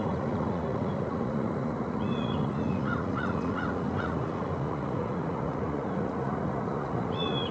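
Distant birds calling over a steady low hum: short high calls at the start, about two seconds in and near the end, and a run of four quick calls about three seconds in.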